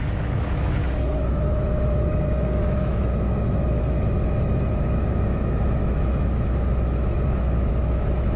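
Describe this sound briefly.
Helicopter in flight heard from inside its open-door cabin.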